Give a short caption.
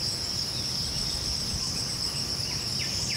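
Steady, high-pitched insect drone, with a fainter and higher insect buzz pulsing in short repeated bursts above it. Scattered short bird chirps come and go.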